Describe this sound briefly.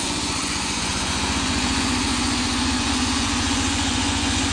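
Large vertical band saw running steadily as a teak log is fed through and sawn lengthwise.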